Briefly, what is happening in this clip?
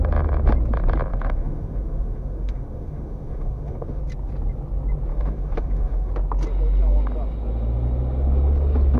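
Car driving slowly, heard from inside the cabin: a steady low engine and road drone, with scattered light knocks and rattles.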